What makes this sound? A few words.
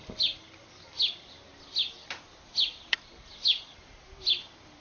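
bird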